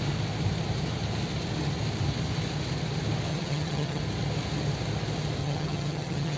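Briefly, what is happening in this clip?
Very heavy rain beating on a car's roof and windshield, heard from inside the cabin, over the steady hum of the engine and tyres on the wet road.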